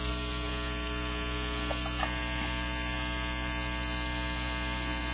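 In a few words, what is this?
mains hum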